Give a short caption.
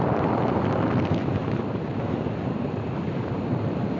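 Wind buffeting a phone's microphone.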